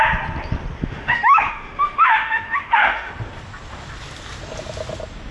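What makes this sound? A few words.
dog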